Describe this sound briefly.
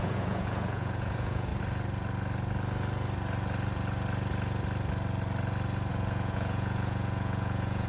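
Bunton walk-behind mower's small gasoline engine running steadily under load while mowing grass, freshly fitted as a new engine with a new carburetor.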